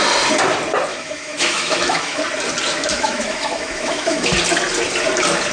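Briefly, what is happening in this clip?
Kitchen tap running into a sink during washing-up, with a few sharp clinks and knocks of dishes against the sink.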